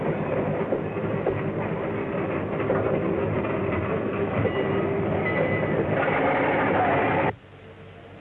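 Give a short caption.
Steady rumble and clatter of vehicles on the move, running without a break, heard on an old soundtrack that is dull and hissy.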